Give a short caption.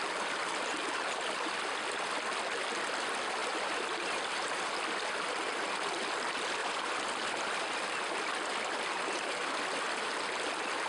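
Shallow mountain river running over stones and gravel: a steady, even rush of flowing water.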